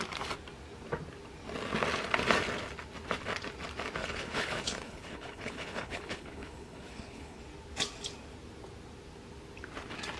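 Plastic zip-top bag crinkling and rustling as shredded cheddar is shaken out of it into a stainless steel mixing bowl, with scattered light ticks and taps.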